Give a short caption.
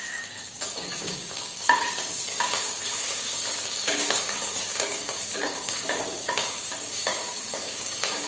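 Chopped ginger, green chillies and garlic sizzling in hot oil in an aluminium pressure cooker, stirred with a wooden spatula that scrapes and knocks against the metal base.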